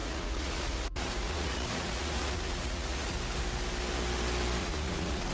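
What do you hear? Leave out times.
Loud, steady static hiss from an analog FPV video receiver's empty audio channel, as recorded by the goggles.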